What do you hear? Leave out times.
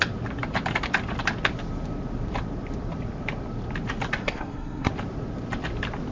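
Typing on a computer keyboard: a run of irregular key clicks over a steady low hum.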